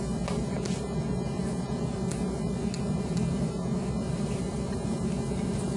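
Steady low background hum with a few faint, sharp clicks of cutlery against plates.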